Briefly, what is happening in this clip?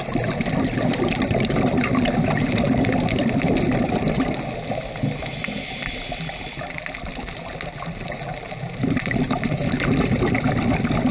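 Muffled water gurgling and sloshing, with scattered small clicks.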